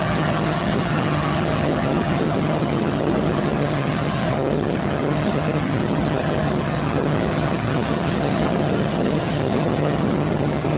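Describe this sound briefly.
Kubota DC70 rice combine harvester's diesel engine running steadily under load, with the rattle and rush of its cutting and threshing works.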